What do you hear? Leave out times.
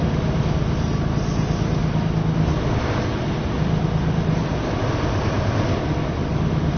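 Engine drone and road noise inside a moving vehicle's cab.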